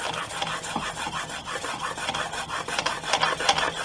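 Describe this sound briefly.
A plane blade held in a Veritas Mk II honing guide is pushed back and forth on a 1000-grit sharpening stone. It makes a soft, rhythmic scraping rub of steel on stone as the edge is polished after the burr has been raised.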